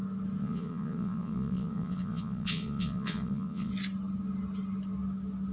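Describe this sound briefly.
Knife cutting through a soft block of maida burfi and clicking against a steel plate.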